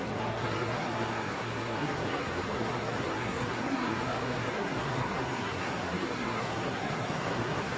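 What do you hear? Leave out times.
Steady, even rushing hiss that does not rise or fall.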